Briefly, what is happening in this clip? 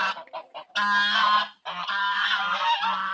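Domestic geese honking: a quickening run of short calls builds up.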